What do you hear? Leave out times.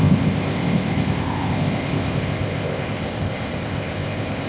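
Cummins ISL9 diesel and ZF Ecolife six-speed automatic of a 2012 NABI 40-SFW transit bus under way, heard from inside the bus.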